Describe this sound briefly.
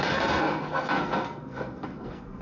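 Sheet metal being handled and worked on a manual bending brake: scattered metal knocks and clanks.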